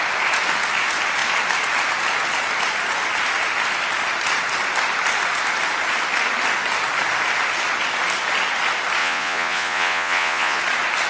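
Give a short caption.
Concert audience applauding steadily, a dense even patter of many hands clapping.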